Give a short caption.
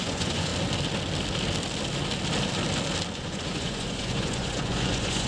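Heavy rain falling steadily, with a low vehicle rumble underneath.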